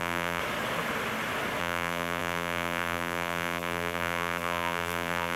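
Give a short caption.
Steady outdoor background noise: an even hiss with no distinct calls, knocks or other events.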